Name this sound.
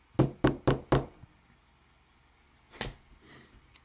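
trading cards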